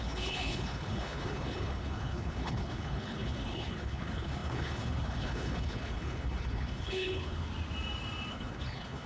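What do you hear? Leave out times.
Busy city street traffic: a steady rumble of engines, with several short vehicle horn toots sounding at intervals and voices of passers-by.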